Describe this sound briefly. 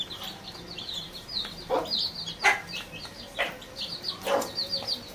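Chicks peeping almost without a break in quick, high cheeps.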